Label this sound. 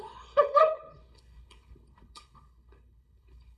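chewing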